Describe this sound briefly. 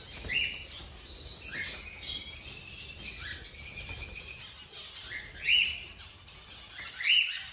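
Aviary full of zebra finches and cockatiels: many birds chirping and calling together, with a run of short upward-sweeping calls and wings flapping.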